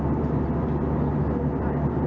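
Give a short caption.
Steady cabin noise inside an Airbus A320-214 cruising at altitude: the rush of air over the fuselage with the even drone of its CFM56 turbofan engines underneath.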